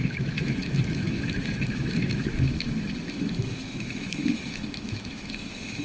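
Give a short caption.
Muffled water sound, as heard underwater.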